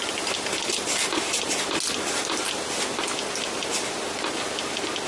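Oil being squirted from a metal oil-can spout into a small brass wick-oiler reservoir packed with wool: a scatter of faint, irregular clicks and ticks.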